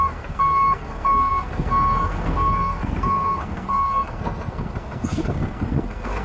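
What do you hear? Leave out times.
1998 International 4700 water truck with its DT466 diesel engine running as it moves around.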